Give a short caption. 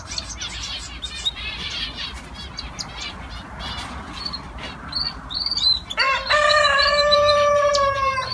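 Small aviary birds chirping and singing together.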